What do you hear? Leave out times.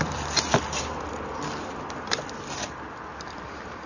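Split firewood burning in a folding metal fire stand, crackling over a steady rushing hiss.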